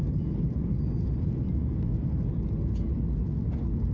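Cabin noise of a Boeing 737 MAX 8 rolling on the ground just after landing: a loud, steady, low rumble of engines and wheels, heard from inside the cabin at a window seat.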